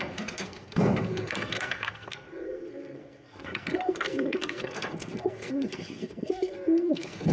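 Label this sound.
pigeon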